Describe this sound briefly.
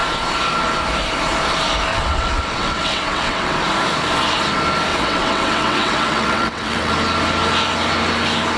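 Boeing 777-281 jet airliner on the apron during pushback: a steady high jet whine over a loud rushing noise.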